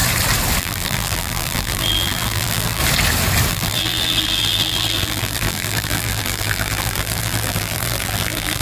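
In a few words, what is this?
fountain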